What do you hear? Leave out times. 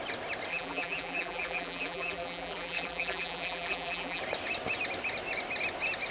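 Great spotted woodpecker nestlings begging from inside the nest hole as the adult feeds them.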